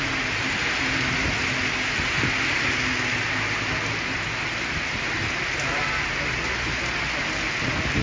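Heavy rain pouring onto a waterlogged street, a steady, even hiss.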